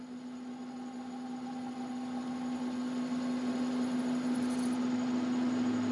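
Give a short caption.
Metal lathe turning a steel workpiece: a steady motor and spindle hum under the hiss and scrape of the tool cutting.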